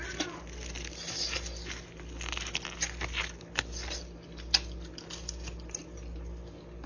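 Crisp, flaky layered flatbread being torn apart by hand, its browned layers giving many small crackles and crunches. A low hum swells and dips about once a second underneath.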